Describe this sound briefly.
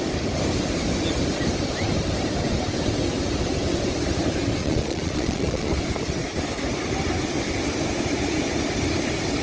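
Muddy floodwater pouring over a long weir in a wide cascade: a steady rushing noise without pause.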